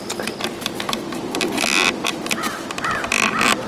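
Irregular clicks and rustles of wires and plastic connectors being pushed by hand down into a cavity at the top of a wooden post, with a few short squeaks about two and three seconds in.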